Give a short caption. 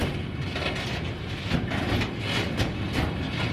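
Freight train wagons rolling past, wheels clattering irregularly over rail joints above a low rumble.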